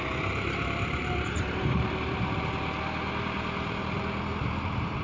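Farm tractor engine running steadily while pulling a ridging implement through the soil, with a brief thump about one and a half seconds in.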